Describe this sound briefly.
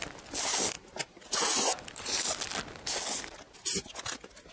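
Close-miked eating sounds of Indomie Mi Goreng instant fried noodles.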